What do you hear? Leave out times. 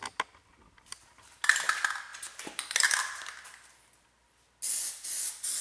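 Aerosol can of Plasti Dip rubber coating spraying in short hissing bursts.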